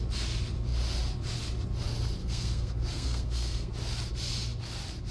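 A person breathing heavily and rhythmically, about two to three hissing breaths a second, over a low steady hum.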